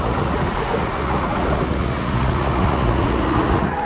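Steady rushing wind noise on the camera's microphone, mixed with road rumble, as a mountain bike rolls down a paved road.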